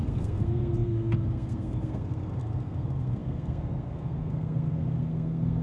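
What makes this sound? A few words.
car engine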